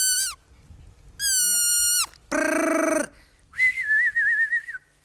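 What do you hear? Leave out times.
A person whistling.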